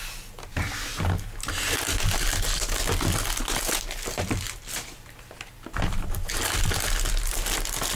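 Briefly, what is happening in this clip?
Plastic wrapping crinkling and tearing off sealed trading card boxes, with a few sharp clicks as the boxes are handled.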